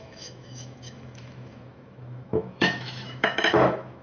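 Kitchen dishes and utensils clinking: a few faint light clicks at first, then a quick clatter of several loud knocks about three seconds in.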